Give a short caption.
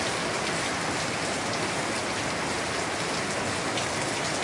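Steady rain falling on banana leaves, garden plants and wet paving: an even hiss with fine single drop hits.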